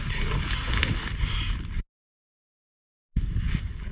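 Wind buffeting the microphone as a fluctuating low rumble with a light hiss. About halfway through, the sound cuts out completely for over a second, then the wind noise returns.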